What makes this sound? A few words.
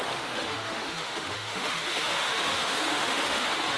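sea waves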